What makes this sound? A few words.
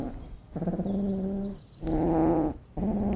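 cat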